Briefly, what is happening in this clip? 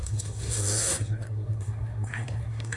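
A person chewing mouthfuls of grilled beef intestine and spicy stir-fried noodles close to the microphone, with a few faint clicks, over a steady low hum.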